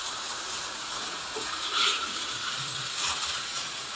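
HO-scale slot car with added magnets running laps on a plastic track: a steady, quiet whir and hiss from its small electric motor and tyres, swelling briefly twice as it passes close by.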